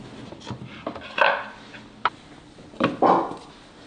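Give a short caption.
Silicone spatulas working a crab stick, corn, egg and flour batter in a ceramic dish.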